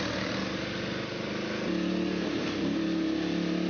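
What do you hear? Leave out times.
ATV engine running steadily under way.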